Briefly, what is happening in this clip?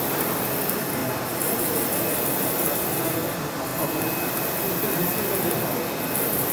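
UV LED flatbed printer running while it prints on ceramic tiles.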